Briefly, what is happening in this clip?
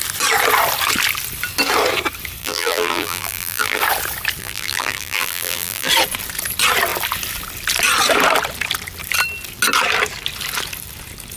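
A metal spoon stirring and turning chunks of pig head in a steel wok of simmering broth.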